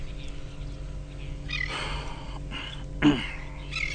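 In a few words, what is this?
bird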